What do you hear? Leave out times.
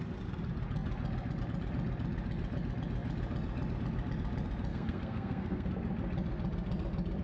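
2007 Yamaha V Star 650 Classic's air-cooled V-twin idling steadily through aftermarket shorty exhaust pipes.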